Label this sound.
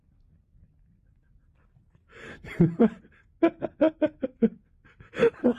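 laughter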